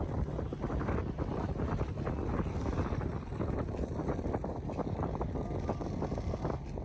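Passenger river boat under way: its engine running steadily with water rushing and wind on the microphone.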